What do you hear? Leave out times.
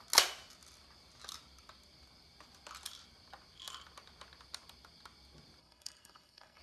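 Handling noise from an airsoft rifle and its magazine: scattered plastic clicks, knocks and rubbing.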